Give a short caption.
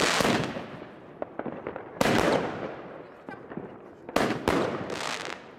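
Weco Wolf Blood firework battery firing shot after shot into the air.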